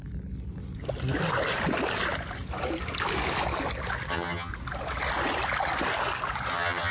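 Shallow, muddy water sloshing and splashing around a person wading and a plastic tub pushed through it, in irregular splashes that start about a second in.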